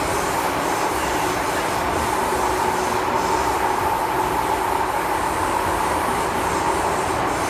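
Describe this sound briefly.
Hong Kong MTR M-Train running, heard from inside the passenger car: a steady rumble of wheels on rail.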